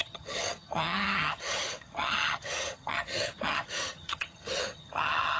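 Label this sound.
breathing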